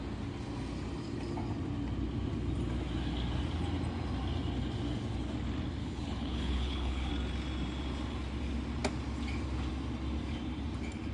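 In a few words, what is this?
hammer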